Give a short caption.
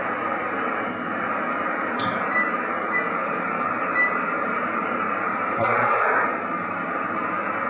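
Amateur radio receiver hiss from the transceiver's speaker while it is listening for replies.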